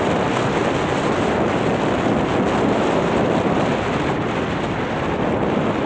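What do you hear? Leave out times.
Steady rushing noise of a downhill ski run: wind over the microphone mixed with skis sliding over groomed snow.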